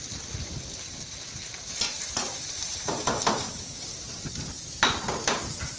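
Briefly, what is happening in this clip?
Steady sizzle of food frying in hot pans on a stove, a salmon fillet among them.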